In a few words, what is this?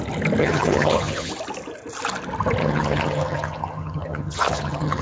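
paddle strokes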